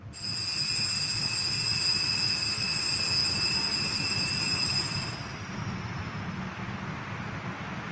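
Altar bells rung continuously at the elevation of the host after the words of consecration, a steady high jingling ring that stops about five seconds in.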